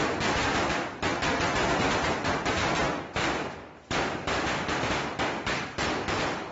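Gnanavel 'Blue Tube' 5000-wala firecracker string going off in a rapid, unbroken run of bangs. After a short lull in the first half-second, the bursting is dense and continuous, dipping briefly about four seconds in.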